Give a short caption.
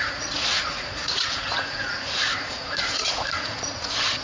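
Metal spoon clinking and scraping against a steel wok and a stainless steel tray as a salad is tossed and served, in irregular knocks. A steady high insect drone sounds behind it.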